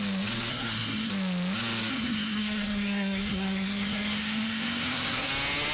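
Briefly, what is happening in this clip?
Honda CR race bike's 327cc TRX 250R two-stroke single-cylinder engine at high revs on track, with its pitch rising and falling with throttle and gear changes.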